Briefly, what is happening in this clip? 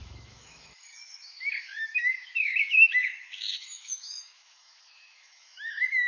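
Small songbirds chirping and twittering in repeated bursts of quick, high notes, with short pauses between the phrases.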